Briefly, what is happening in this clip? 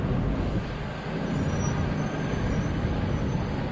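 Steady, fluctuating rumble of city road traffic heard from high above, with cars and buses moving along the roads below.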